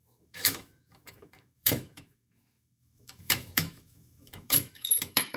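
Bolt of a Savage bolt-action rifle being worked: a run of sharp metal clicks and clacks as a spent brass case is loaded, the bolt is closed and locked, then opened. Near the end the upgraded Tactical Works extractor pulls the case out, and the brass clinks onto the table, a sign that the new extractor now grips the case.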